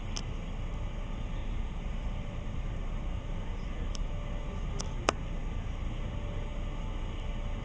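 Steady low outdoor city rumble, with a few faint short ticks and one sharper tick about five seconds in.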